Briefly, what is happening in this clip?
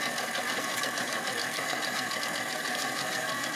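Boat's outboard motor idling steadily.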